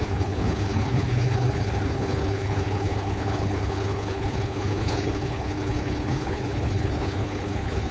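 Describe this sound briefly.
Steady mechanical hum with a low rumble and a few faint steady tones, such as a fan, appliance or distant traffic.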